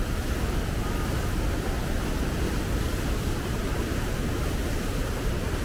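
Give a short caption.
The Rhine Falls' water rushing and churning at close range: a loud, steady noise that does not let up.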